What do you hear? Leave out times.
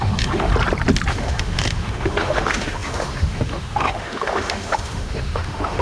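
Canoe paddle strokes: water splashing and dripping off the paddle and trickling along the hull.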